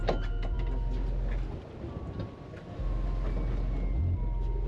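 Wind buffeting an action camera's microphone at sea: a heavy low rumble in gusts that cut in and out sharply, dropping away for about a second in the middle, with a few faint clicks and short thin whines.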